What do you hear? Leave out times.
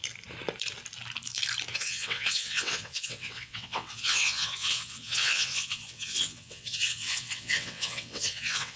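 Chewing of crispy honey-glazed fried chicken (Kyochon Honey Combo): a dense run of crisp crunches and crackles as the fried coating is bitten and chewed.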